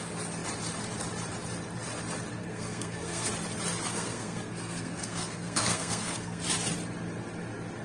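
Room tone with a steady low hum, broken by two short faint brushing sounds about five and a half and six and a half seconds in.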